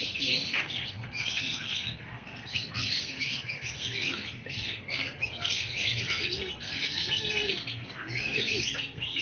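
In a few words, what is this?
pigeon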